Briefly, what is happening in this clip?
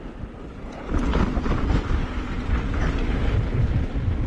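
Mountain bike riding fast down a dirt trail: tyres rumbling over dirt and gravel with constant rattle and clatter from the bike.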